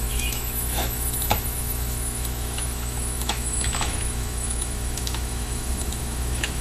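A few separate clicks of a computer keyboard and mouse, spaced irregularly, as a command is copied and pasted into a terminal, over a steady low electrical hum.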